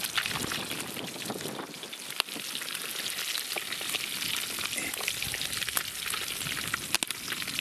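Fish deep-frying in hot oil in a cast-iron kazan: a steady sizzle and crackle as the fish boils from the inside, with a couple of sharper clicks.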